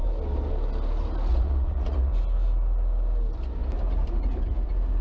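Diesel engine of a front loader running steadily and loud, heard from inside the cab, as the machine drives with its bucket of snow raised.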